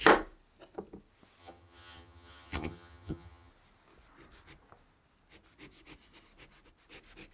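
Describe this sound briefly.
A paring knife cutting through the thick peel of an amanatsu summer orange on a cutting board. The top and bottom are cut off.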